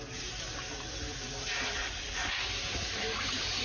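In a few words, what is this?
running water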